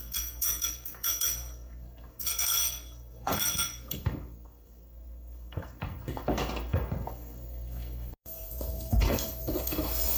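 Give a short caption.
A metal utensil clinks rapidly against a ceramic bowl, scraping out the last of the beaten egg into the frying pan.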